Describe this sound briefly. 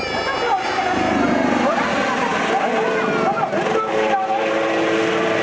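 Kawasaki OH-1 helicopter flying overhead with its rotor and turbine engines running, under the indistinct chatter of people talking nearby.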